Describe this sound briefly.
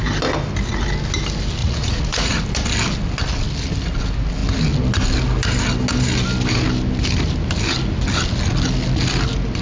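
Metal spatulas scraping and tapping on a steel rolled-ice-cream cold plate as the mixture is spread and chopped: irregular clinks and scrapes.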